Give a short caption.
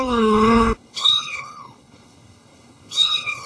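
A cat yowling.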